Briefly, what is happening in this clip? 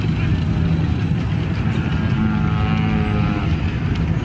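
Dense ambient soundscape of a busy street: a steady low rumble and hiss with muffled voices, and a few short whistles and chirps over it.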